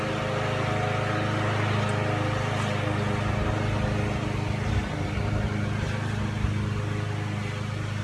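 A motor or engine running steadily with a low hum. A single sharp click comes shortly before the end.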